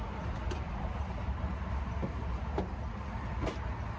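Steady low rumble throughout, with a few light knocks and creaks as a person moves about and sits down on a Luggable Loo plastic bucket toilet.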